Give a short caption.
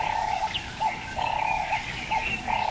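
Frogs calling.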